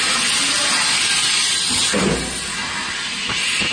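Steady compressed-air hiss from the pneumatic suction-cup lifter of a CNC router's automatic panel loader. About two seconds in, the hiss drops off with a short low knock, followed by a few faint ticks.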